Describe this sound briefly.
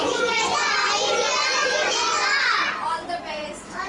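A group of young children shouting together, their high-pitched voices overlapping.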